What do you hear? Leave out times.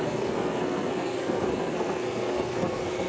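A 1972 Rupp Roadster minibike's single-cylinder Tecumseh engine runs at a steady speed under way, with wind rushing over the microphone.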